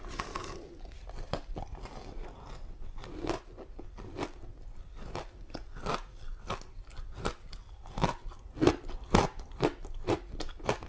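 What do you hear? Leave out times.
Frozen green barley ice balls being bitten and chewed close to a clip-on microphone: soft, sticky ice crunching in a dense run of quick, irregular cracks.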